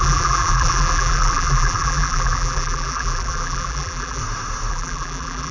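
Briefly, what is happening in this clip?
Snowmobile engine running at speed while riding along a packed snow trail.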